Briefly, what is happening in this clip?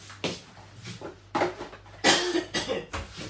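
Kitchen handling noises: a run of knocks and clatters from containers, lids or cupboard doors.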